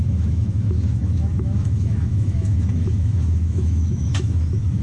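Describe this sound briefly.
Interior of a UIC-Z Intercity passenger coach in motion: a steady, loud low rumble of the wheels running on the rails, with a few light clicks and knocks along the way.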